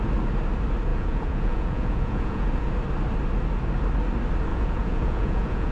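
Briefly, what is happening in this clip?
Steady road noise of a car cruising at freeway speed: an even low rumble of tyres and wind with no change in pitch or level.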